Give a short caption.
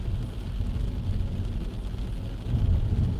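Car driving at about 60 km/h on a wet road in the rain, heard from inside the cabin: a steady low road-and-engine rumble with the hiss of tyres on water and rain.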